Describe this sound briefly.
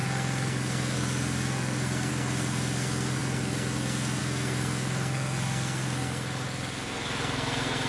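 Cub Cadet garden tractor engine running steadily.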